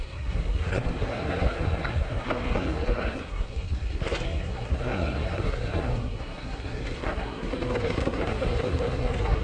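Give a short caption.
Mountain bike riding fast down a dirt downhill trail: wind buffeting the mounted camera's microphone over the rumble of tyres on dirt, with frequent knocks and rattles from the bike over bumps.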